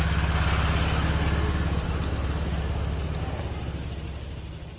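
Small engine of a ride-on miniature diesel-outline locomotive running steadily as it pulls passenger cars past close by, dying away over the last few seconds.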